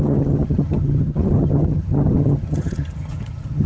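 Wind buffeting the microphone in uneven gusts, a deep rumble. Faint voices in the background near the end.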